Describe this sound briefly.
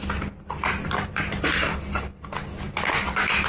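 A sheet of invitation-card paper rustling and creasing as it is folded back and forth into a fan, in two spells of handling.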